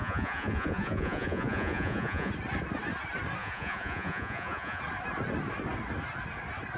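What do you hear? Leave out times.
A large flock of waterfowl flying overhead, calling continuously in a dense, overlapping chorus of many birds.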